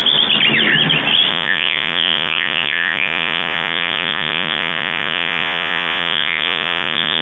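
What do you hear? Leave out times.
Birds chirping in repeated bursts of quick, high notes over a steady background hiss.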